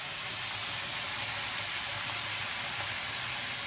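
Beef and vegetables sizzling steadily in a frying pan over the heat, with a faint low hum underneath.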